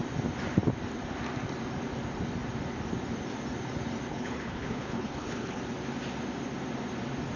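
New York City Subway train noise heard from inside a car on elevated track: a steady rumble and hum with a few clicks. A sharp knock comes about half a second in.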